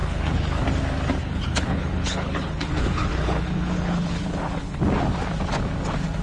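An engine running steadily at idle, with a few scattered clicks and knocks over it.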